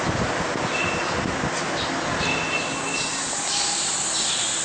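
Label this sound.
insects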